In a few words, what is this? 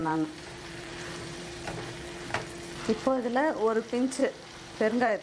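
frying food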